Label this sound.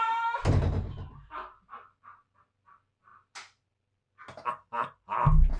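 door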